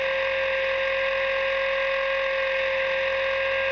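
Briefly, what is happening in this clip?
Align T-Rex 500E electric RC helicopter in a low hover, heard from a camera mounted on its own frame.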